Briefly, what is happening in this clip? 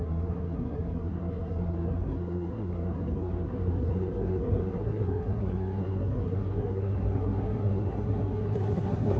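Cab noise of a 2014 Ford F-150 with the 3.5 L EcoBoost V6 cruising at highway speed: engine and road noise with a steady hum that drifts slowly in pitch.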